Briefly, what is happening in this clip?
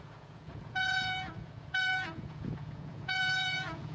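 Passenger train: the locomotive horn gives three short blasts while a low hum builds as the train approaches.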